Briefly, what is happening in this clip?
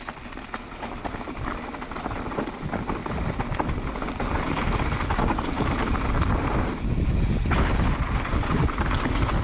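Wind buffeting the microphone of a mountain bike's onboard camera on a fast dirt-trail descent, mixed with the rumble of knobby tyres on dirt and knocks as the bike hits bumps.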